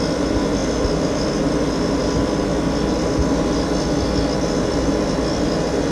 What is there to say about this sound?
Sound effects > Objects / House appliances
Refrigerator Running
Sound of a Fridge running. Recorded with a ZOOM H6 and a Sennheiser MKE 600 Shotgun Microphone. Go Create!!!
Fridge, House, Refrigerator, Appliances, Compressor